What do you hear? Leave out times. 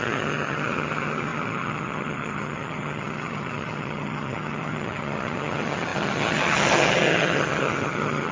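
Roadside traffic.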